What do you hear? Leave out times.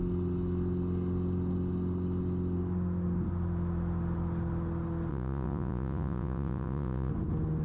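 Ferrari SF90's twin-turbo V8 with a Novitec sport exhaust, heard from inside the cabin while the car slows from high speed.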